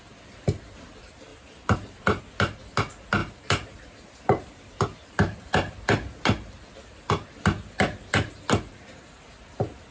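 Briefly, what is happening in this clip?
Hatchet chopping into a wooden cup blank held on a stump block, shaping it.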